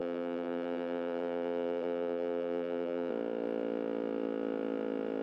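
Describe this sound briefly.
Rotary electromechanical civil-defence siren winding down.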